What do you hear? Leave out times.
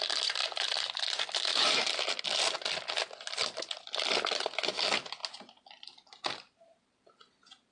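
Foil wrapper of a Yu-Gi-Oh! booster pack being torn open and crinkled in the hands, in several long bursts of rustling and crackling.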